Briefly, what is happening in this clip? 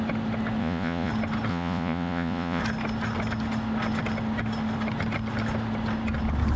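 John Deere 7810 tractor's six-cylinder diesel engine running steadily under load while pulling a five-bottom moldboard plow through the soil.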